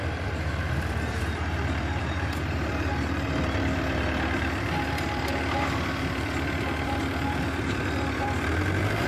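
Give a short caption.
Farmtrac tractor's diesel engine running steadily under load as it pulls a three-bottom mouldboard plough.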